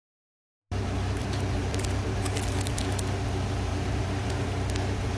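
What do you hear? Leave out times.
A pickup truck's engine idling steadily.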